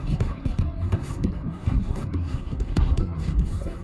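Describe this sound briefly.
Stylus tapping and scraping on a pen tablet while a word is handwritten.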